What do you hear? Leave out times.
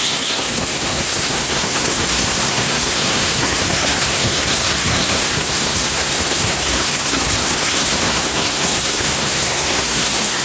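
Vevor Cut 50P air plasma cutter with an AG60 torch cutting through 1/2 inch steel flat bar at its maximum of about 51 amps on 220–240 volts and 70 PSI air: a steady, even hiss of the arc and air jet.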